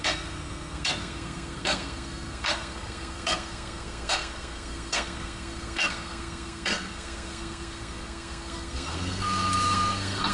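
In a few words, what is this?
construction machinery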